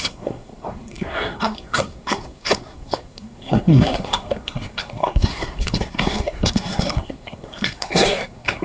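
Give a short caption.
A person chewing and crunching food, with many small mouth clicks and louder crunches at irregular moments.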